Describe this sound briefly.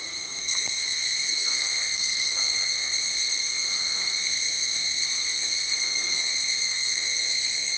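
Night insects trilling in a steady, unbroken high-pitched drone.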